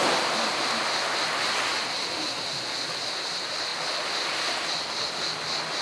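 Small waves breaking and washing in over sand and rock in the shallows, loudest as one breaks at the start, then a softer wash. Behind it, cicadas keep up a steady, high, pulsing buzz.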